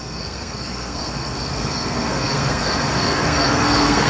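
High-pitched insect chirping in an even rhythm, about two to three chirps a second, over a rush of noise that swells steadily louder, with a faint low hum joining about a second in.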